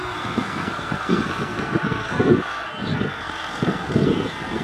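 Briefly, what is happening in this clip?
Kubota M6040SU tractor's four-cylinder diesel engine running steadily under load while pulling a disc plough.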